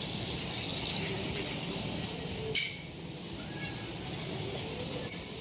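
Bumper cars running around the rink floor with a steady rumble, a sharp knock about two and a half seconds in and another short knock near the end.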